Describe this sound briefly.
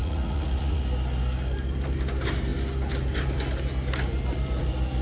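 An engine running steadily close by, a low, even hum with a fast pulse to it.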